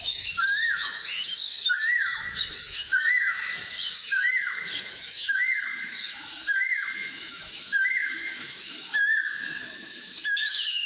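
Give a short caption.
Birdsong.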